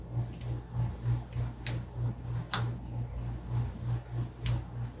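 Three sharp clicks as a sheet of planner stickers is handled by hand, over a low hum that pulses about three times a second.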